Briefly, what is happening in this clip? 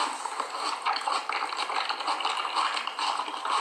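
Raw cornstarch being chewed close to the microphone: a dense, continuous fine crunching and crackling.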